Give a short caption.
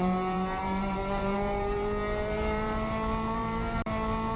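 Mazda Miata race car's four-cylinder engine heard from inside its stripped cockpit, running hard through the gears.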